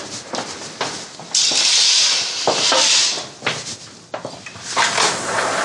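Small knocks and clicks of people moving about a room, with a louder rustling hiss from about one and a half seconds in that lasts a second and a half.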